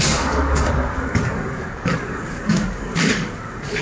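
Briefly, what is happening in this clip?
Scattered sharp knocks and clicks at uneven intervals.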